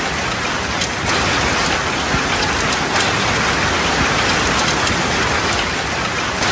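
Heavy rain pouring down on pavement, steady and loud.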